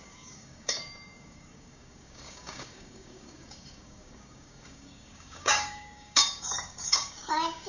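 Small stainless-steel pot, lid and spoons clinking and knocking together as they are handled: a few sharp metallic clinks that ring briefly, the two loudest a little before and after six seconds in, then a quick run of knocks. A young child's voice joins near the end.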